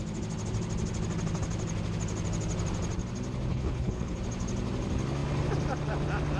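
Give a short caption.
Magni M16 gyroplane's pusher engine and propeller running at low power over wind rushing past the open cockpit, through a steep approach and a landing roll on grass.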